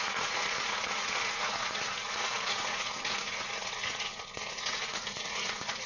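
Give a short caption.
Neem leaves frying in hot oil in a wok.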